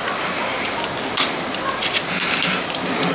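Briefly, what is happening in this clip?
A few separate sharp clicks of needle-nose pliers and a screwdriver tip against the plastic terminal block of a surface-mounted power outlet as wires are pushed into its terminals.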